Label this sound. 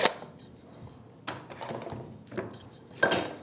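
cordless drill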